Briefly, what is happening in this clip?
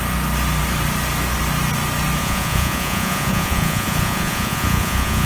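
Food-truck generators running with a steady low drone and a thin, steady whine above it.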